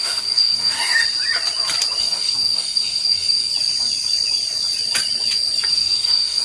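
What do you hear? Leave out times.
Steady high-pitched insect drone, with scattered light knocks and rustles from bamboo fence slats being worked.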